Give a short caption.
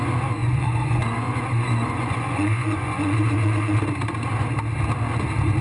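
Rally car engine heard from inside the cockpit at full speed on a dirt stage, revving up and dropping back again and again through the gears.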